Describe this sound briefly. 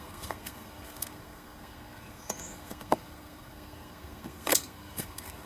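Scattered small clicks and taps as a metal pick works the lock tabs of plastic ignition coil connectors and unplugs them.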